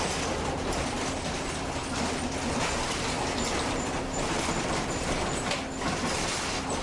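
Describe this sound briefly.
Cabin noise inside a moving New York City transit bus: a steady low engine drone and a constant hum under road noise and rattles.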